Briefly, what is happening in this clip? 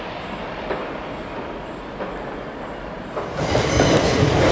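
A moderate, even rumble of distant trains moving around the station.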